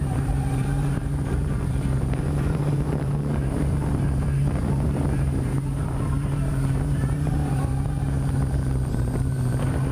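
Parrot quadcopter drone's motors and propellers running steadily in flight: a steady low hum with a high whine above it.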